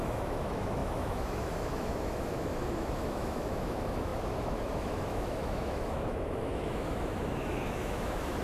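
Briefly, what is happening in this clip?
Loud, steady rushing of a mountain stream cascading over boulders.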